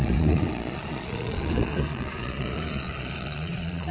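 An engine running steadily with a low hum, with a few low knocks in the first second.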